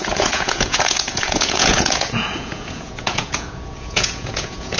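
Crinkly foil wrapper of a hockey card pack being crumpled and pulled off the cards, dense for about two seconds. Then quieter, with a few scattered clicks as the stack of cards is handled.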